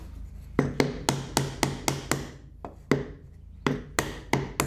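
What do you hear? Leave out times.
A dovetail joint being knocked together.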